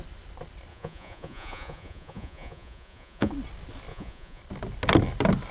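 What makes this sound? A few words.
kayak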